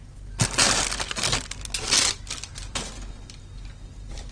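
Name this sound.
bubble wrap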